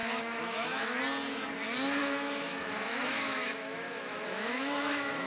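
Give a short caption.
Several racing snowmobile engines revving hard, their pitch swooping up and down over and over as the sleds accelerate and back off through the jumps, with more than one engine heard at a time.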